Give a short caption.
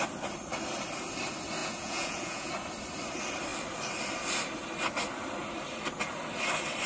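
Hand-held gas torch burning steadily as its flame is played around a brass pump bearing housing to heat it, with a few short clicks.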